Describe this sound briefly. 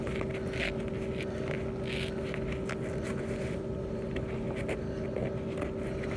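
Soft scuffs and rustles of a worn Salomon trail running shoe being handled and shifted on carpet, with a few sharper taps.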